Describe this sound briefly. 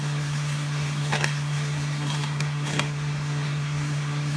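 Castillo fireworks tower burning: a steady rushing hiss of burning pyrotechnics over a constant low hum.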